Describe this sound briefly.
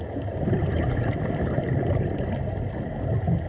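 Scuba diver breathing through a regulator underwater.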